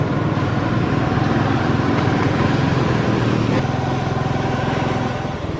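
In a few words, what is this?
motorcycle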